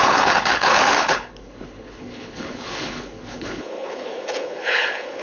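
Rolled yoga mat being handled by its strap and unrolled: a loud rustling swish lasting about a second. About four and a half seconds in, a short breath out while stretching.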